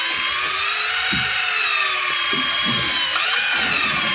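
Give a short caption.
Daiwa electric reel's motor winding in line against the pull of a hooked fish, a steady whine that wavers slowly up and down in pitch as the load changes.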